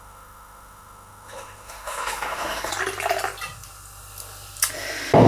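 Liquid poured from a glass bottle into a ceramic mug for about two seconds, its pitch shifting as it runs. About four and a half seconds in there is a click, then a louder knock.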